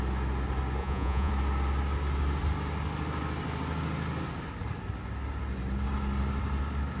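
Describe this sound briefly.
Heavy trucks' engines running with a deep, steady hum that swells and eases.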